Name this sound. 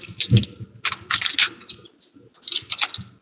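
card pack wrapper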